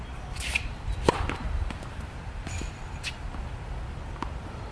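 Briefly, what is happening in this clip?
Tennis serve.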